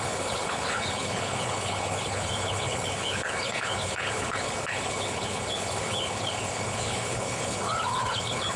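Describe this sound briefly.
Small wild birds chirping and twittering in the background over a steady outdoor hiss.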